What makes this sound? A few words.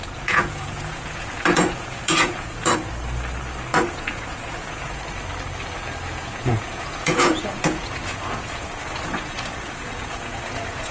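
wok stirring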